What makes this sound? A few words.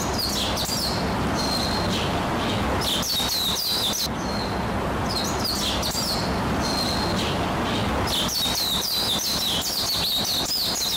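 birds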